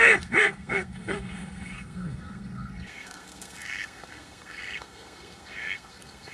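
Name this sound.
duck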